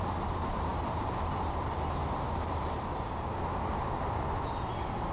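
Insects, most likely crickets, trilling in one steady high-pitched drone over a low, even background rumble.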